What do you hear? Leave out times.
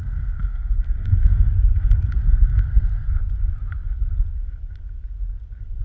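Wind buffeting the microphone of a pole-mounted action camera during a fast ski descent through deep powder.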